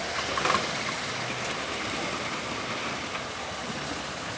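Four-wheel-drive truck's engine running at low revs as it crawls up a rutted dirt slope, under a steady rushing noise, with a brief louder knock about half a second in.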